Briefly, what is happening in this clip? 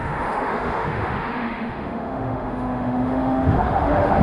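City bus approaching and passing close on the road.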